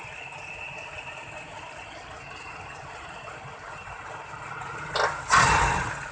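Toyota Kijang's carburetted four-cylinder engine running steadily with a mechanical rattle, heard up close at the distributor. Near the end a sudden loud burst of noise fades out over about a second.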